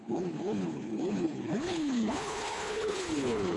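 Motorcycle engine accelerating hard, its revs climbing and dropping several times in quick succession, then one longer climb that holds briefly and falls away as the bike passes close by.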